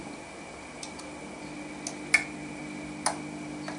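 Near-quiet bench with a faint steady low mains hum and a few soft ticks. The sharpest is a small relay clicking in a little over two seconds after power-on, the delayed pull-in set by the muting circuit.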